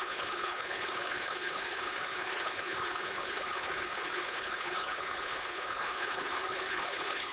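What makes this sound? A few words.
milling machine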